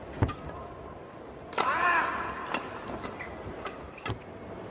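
Badminton rally in an arena hall: sharp racket strikes on the shuttlecock at irregular intervals, the loudest a thump about half a second in, over a steady hall din. About two seconds in there is a short wavering pitched sound.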